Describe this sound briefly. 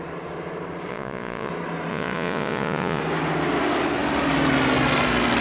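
Hawker Hurricane Mk I and Supermarine Spitfire Mk V flying past together.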